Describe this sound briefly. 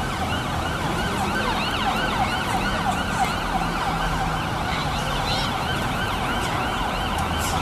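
Emergency vehicle siren sounding over road traffic.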